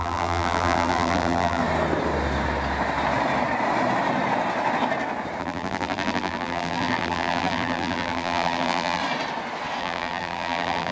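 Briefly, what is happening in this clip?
Shatabdi Express passenger train hauled by a WAP-7 electric locomotive passing at high speed: a loud rush of wheels and coaches with clickety-clack over the rail joints.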